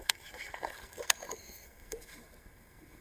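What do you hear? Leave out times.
A hooked bass splashing at the surface as it is reeled up to a kayak and lifted out, with scattered sharp clicks and knocks from handling the rod and gear.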